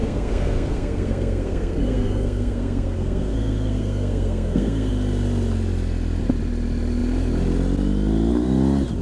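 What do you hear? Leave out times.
BMW R1250GS Adventure's boxer twin running through a new aftermarket Remus Hawk silencer while being ridden. The revs climb and drop back several times, with sudden falls in pitch at the gear changes.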